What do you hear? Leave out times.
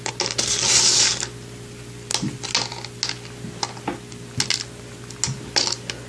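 Dry, crumbly recycled soap pieces crushed and broken between fingertips, giving irregular sharp crackles and crunches, with a few longer crumbling runs.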